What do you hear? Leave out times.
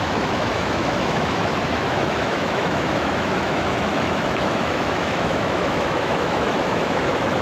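Shallow mountain stream running over rocks: a steady rushing of water.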